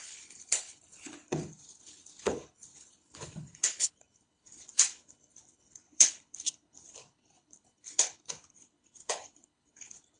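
Plastic seal wrap on a smartphone box being scored and torn open with a pen tip: irregular crinkling crackles and sharp clicks, a dozen or so spread unevenly.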